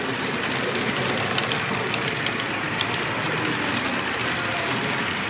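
Model train running along the layout track, with a scattering of sharp clicks from about one to three seconds in over a steady background hiss.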